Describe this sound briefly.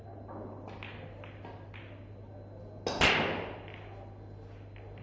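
Pool break shot at 10-ball.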